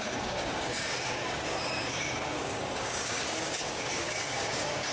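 Bowls, spoons and dishes clinking again and again over the steady clatter and hubbub of a busy noodle soup shop.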